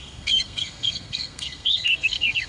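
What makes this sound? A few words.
bulbul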